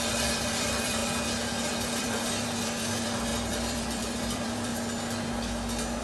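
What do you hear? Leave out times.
Drum coffee roaster running with a steady motor hum.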